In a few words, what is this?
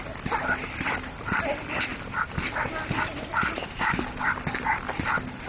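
dog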